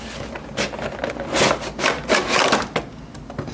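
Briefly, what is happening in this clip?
Cardboard and plastic action-figure packaging being handled as the window box is opened and the plastic tray is slid out: irregular rustling and scraping.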